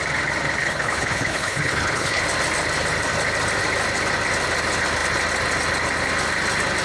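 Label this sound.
tractor engine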